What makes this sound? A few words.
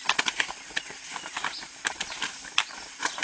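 people exercising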